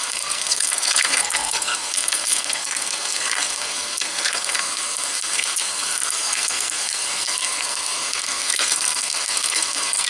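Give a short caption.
Light metallic clinks, knocks and jangling from hand work in an engine bay and the engine hoist and its chain being moved.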